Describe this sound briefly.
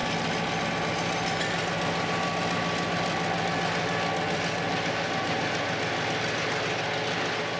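EMD GP7 and FP9 diesel locomotives passing close under power, their two-stroke EMD 567 engines running steadily, with the rumble of autorack freight cars rolling along behind them.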